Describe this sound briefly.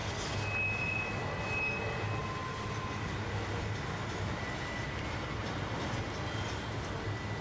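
Double-stack intermodal freight train rolling past, a continuous heavy rumble of steel wheels on rail. Over it, a steady high-pitched wheel squeal sounds as the cars take the curve.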